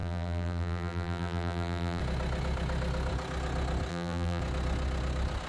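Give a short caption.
Ford 7610 tractor's four-cylinder diesel engine idling steadily.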